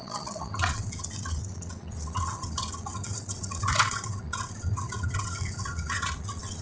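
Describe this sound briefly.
Airliner cabin noise on final approach: a steady hiss with a thin high whine.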